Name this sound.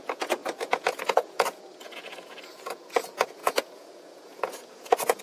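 furnace burner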